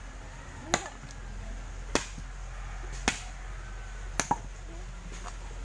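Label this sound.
machete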